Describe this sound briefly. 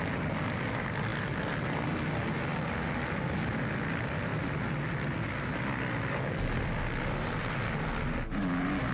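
Several motocross bike engines racing past, their pitch rising and falling with throttle through the turns.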